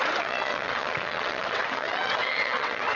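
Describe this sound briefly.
Football players shouting and calling to each other on the pitch, over open-air stadium ambience.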